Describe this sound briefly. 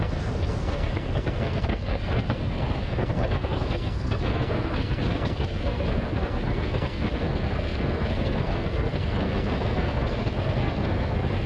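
Steady wind noise rushing over the microphone of a vehicle moving at highway speed, with engine and road noise underneath, unbroken throughout.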